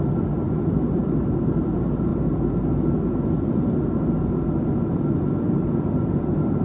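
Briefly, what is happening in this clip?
Steady cabin noise of a Boeing 737-700 in flight on approach: a constant rush of airflow and its CFM56 turbofan engines, with a thin steady high tone over it.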